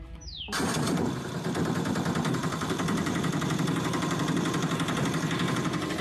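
A steady, fast mechanical rattle like a small engine running, for a toy auto-rickshaw being run along the ground. It starts abruptly about half a second in with a brief louder burst.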